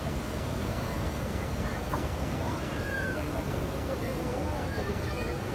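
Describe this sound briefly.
Steady, loud roar of the Niagara River rapids rushing toward the falls, with faint voices of people nearby.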